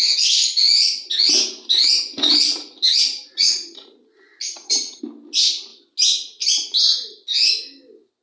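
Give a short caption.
Parakeets calling: harsh, high chirps and screeches in bursts, a few long runs and many short quick calls.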